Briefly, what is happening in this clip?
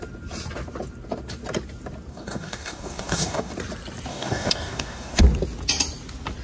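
Clicks and rattles from handling the heat pump's outdoor electrical disconnect box as the pull-out block is pushed back in and the metal cover is shut.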